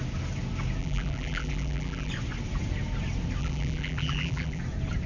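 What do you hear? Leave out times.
A large flock of 27-day-old broiler chickens clucking and peeping, many short calls overlapping, over a steady low hum.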